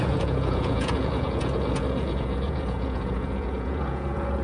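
A single sharp bang right at the start, typical of the snowblower's shear bolt snapping under a load of wet snow, followed by the New Holland L85 tractor's diesel engine running steadily.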